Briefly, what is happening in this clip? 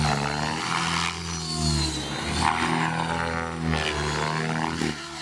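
Align T-Rex 600E electric RC helicopter flying aerobatics: the rotor blades and the motor whine keep rising and falling in pitch as it manoeuvres.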